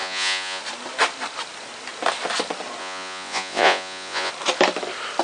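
Handling noise from a foam-board model airframe: light rustling and scattered small taps and clicks, with one sharp knock about three and a half seconds in.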